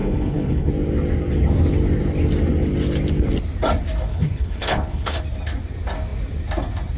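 A vehicle engine idling steadily, which stops about three seconds in. Several scattered knocks and clanks follow, a few of them ringing briefly.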